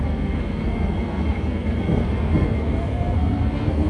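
Singapore MRT electric train at the station platform: a steady rumble, and a motor whine that comes in about three seconds in.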